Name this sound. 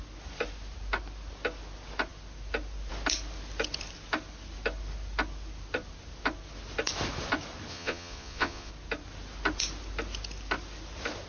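ticking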